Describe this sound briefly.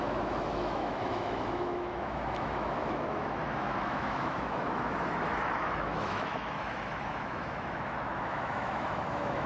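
Steady traffic on a dual carriageway: heavy lorries and cars passing continuously, a constant tyre noise on the road with diesel engines running beneath it.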